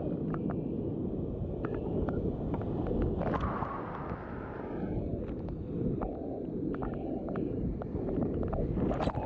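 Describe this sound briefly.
Whitewater rushing down a granite slide as a kayak runs it, heard as a steady loud rush with water buffeting the helmet-camera microphone and scattered spatters of spray.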